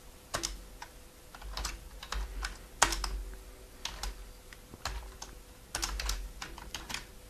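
Typing on a computer keyboard: irregular key clicks, a few a second, as a line of code is entered.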